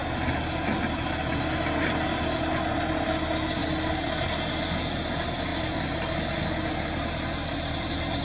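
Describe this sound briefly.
Diesel engine of a Hino 500 dump truck running steadily.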